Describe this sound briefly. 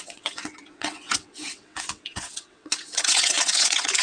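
Trading cards being handled with soft clicks and slides.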